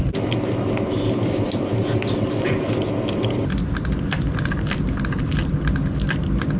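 Grease gun pumping grease through its hose into a trailer wheel hub's bearing fitting: a run of short, irregular clicks and small mechanical knocks of the gun and fitting, over a low steady hum.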